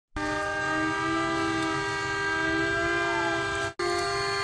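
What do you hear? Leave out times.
A siren sounding a steady, held chord of several tones.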